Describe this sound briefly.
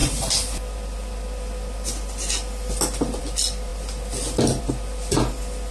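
Clicks and light knocks of hard plastic ear-protector parts being handled and set down on a table.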